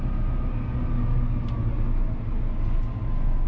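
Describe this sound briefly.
John Deere 6R 215 tractor's six-cylinder diesel engine running steadily: a low drone with a faint whine above it.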